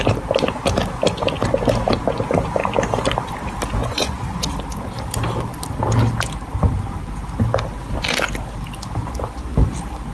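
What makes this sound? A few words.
stirring curry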